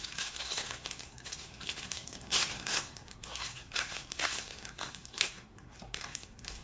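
Plastic wrapper of a basketball trading-card pack crinkling and tearing as it is opened by hand, a rapid irregular run of crackles.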